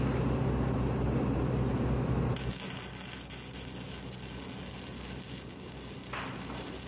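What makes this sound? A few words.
welding arc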